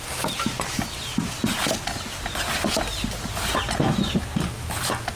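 A large knife chopping a green vegetable into chunks on a round wooden chopping board, giving sharp knocks at an irregular pace. Chickens cluck in the background.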